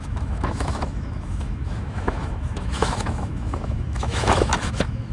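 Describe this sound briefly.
Pages of a thick paperback textbook being flipped through by hand.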